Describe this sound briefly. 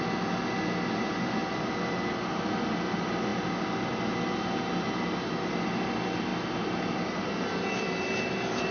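Wasino Meister V3 CNC surface grinder running idle, a steady machine hum with several held tones.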